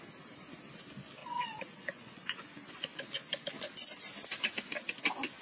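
A faint short squeak from a young macaque about one and a half seconds in, followed by a run of light crackles and clicks, loudest in a cluster about four seconds in and in one sharp click near the end, over near silence.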